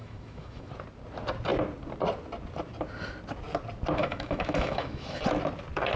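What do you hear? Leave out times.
Irregular plastic knocks and thunks as a Nissan Versa's air filter housing is pressed down into place and its rubber intake tube is moved about.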